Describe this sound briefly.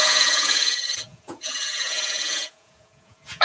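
Square-ended skew chisel scraping the face of a wood blank spinning on a lathe.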